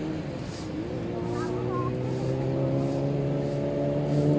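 A motor engine running steadily, its pitch slowly rising and growing louder toward the end, with faint swishes about once a second.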